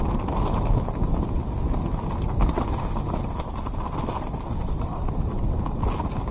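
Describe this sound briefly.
Mountain bike descending a rocky dirt singletrack: a steady muffled rumble of tyres on loose stone and dirt, with scattered sharp knocks and rattles as the bike hits rocks, picked up by a helmet-mounted camera.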